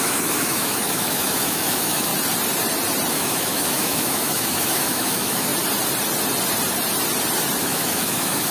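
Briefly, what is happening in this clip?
Water gushing through a weir's sluice gate and churning in the river below: a loud, steady rush.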